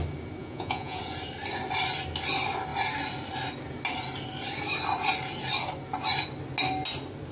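Steel spatula stirring turmeric into oil in a metal kadai, scraping and rubbing irregularly against the bottom of the pan. Near the end, two sharp metal knocks as the spatula strikes the pan.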